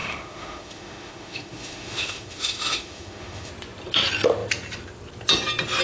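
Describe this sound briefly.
Scattered metallic clinks and scrapes of steel being handled: swarf chips pulled off a magnetic drill's annular cutter, and square steel tubing and a C-clamp shifted on a steel bench.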